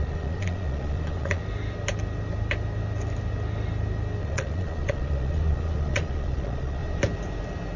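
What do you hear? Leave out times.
Thin metal blade chipping and scraping laser-loosened shards of shattered iPhone 11 back glass off the frame: scattered sharp clicks and ticks of cracking glass.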